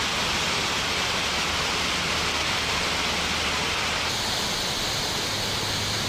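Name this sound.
waterfall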